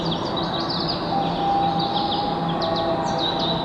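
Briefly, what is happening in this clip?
Recorded bird chirping from a Japanese station's audio-guidance speaker: rapid high chirps in repeating phrases.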